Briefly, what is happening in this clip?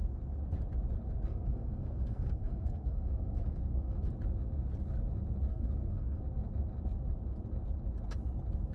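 Steady low rumble of a car driving along a road: tyre and engine noise with no pitched tone standing out.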